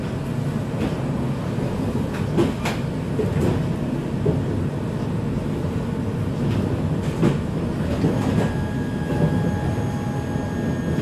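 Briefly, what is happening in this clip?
Breda VLC tram heard from inside the passenger car while running along the track: a steady low rumble from the wheels and running gear, with scattered clicks and knocks.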